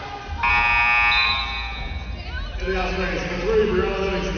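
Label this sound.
buzzer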